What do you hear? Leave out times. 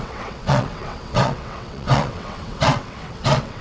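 Nickel Plate 2-8-4 Berkshire steam locomotive working slowly.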